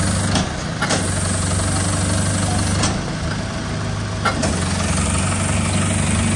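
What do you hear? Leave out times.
Garbage packer truck's engine running with its rear tailgate hydraulics working as the hopper body lifts.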